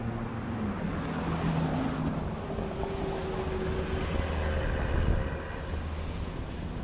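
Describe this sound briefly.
Wind buffeting the microphone over the sound of car traffic on a city street.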